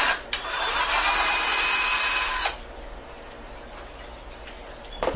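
Cordless drill running into a pine 2x4 frame joint, with a brief break just under half a second in, then stopping sharply about two and a half seconds in. A single knock comes near the end.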